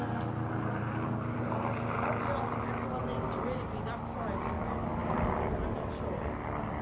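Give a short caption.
A steady engine drone with a constant low hum, with faint voices under it.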